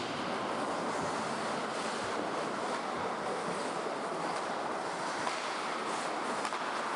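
Ice hockey in play on an indoor rink: a steady rushing noise of skates on the ice and the arena, with a few scattered clacks of sticks and puck.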